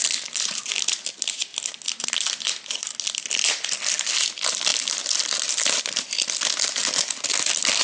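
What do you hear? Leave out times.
A foil booster packet of Panini Euro 2012 trading cards being torn open and crinkled by hand: a dense, irregular run of sharp crackles.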